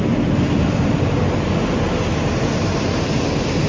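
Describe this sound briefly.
Cabin noise of an R160 subway car running at speed in a tunnel: a steady, loud rumble of wheels on rail with a constant motor hum.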